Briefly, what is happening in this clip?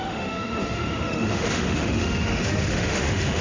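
Kawasaki R160B subway train pulling out of an elevated station: its traction motors whine in rising steps as it starts.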